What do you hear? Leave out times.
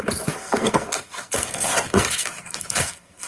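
Cardboard camera box being handled and opened.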